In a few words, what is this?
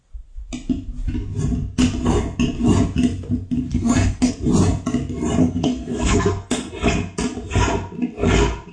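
hand plane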